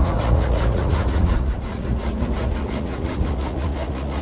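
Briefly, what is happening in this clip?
An engine running steadily with a low hum.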